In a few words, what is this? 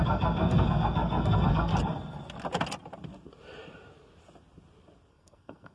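diesel engine starter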